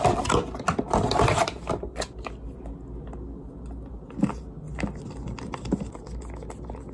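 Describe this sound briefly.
Handling sounds of a juice pouch and a glass.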